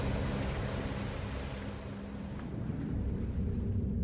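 Rushing, spraying water from a rider towed across a lake behind a motorboat, over a low steady hum, fading toward the end.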